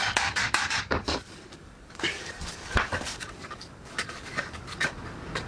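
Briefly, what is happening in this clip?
Metal tools and metal parts clinking and clattering on a concrete floor, a string of sharp knocks with quieter handling between, as a homemade metal motorcycle wheel chock is handled and put together.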